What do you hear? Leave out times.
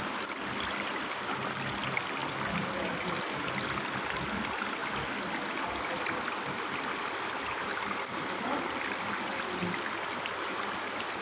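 Water trickling and splashing steadily down a tiered decorative tabletop fountain, pouring from one shell-shaped bowl into the next.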